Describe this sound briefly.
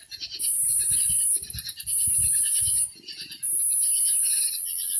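Night insects calling.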